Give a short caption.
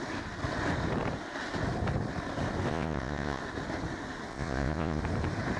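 Wind buffeting the microphone during a fast snowboard descent, with the snowboard's edge scraping over packed snow beneath: a loud, continuous rushing noise that gusts unevenly in the low end.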